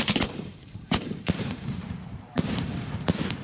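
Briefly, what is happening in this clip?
Fireworks going off.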